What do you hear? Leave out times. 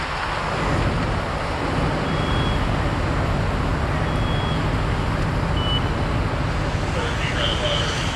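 Steady low rumble of fire apparatus engines running on the fireground, with a few short high beeps and faint, indistinct voices over it.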